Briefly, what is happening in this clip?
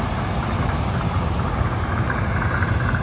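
Steady outdoor rumble of distant vehicles, with wind on the microphone.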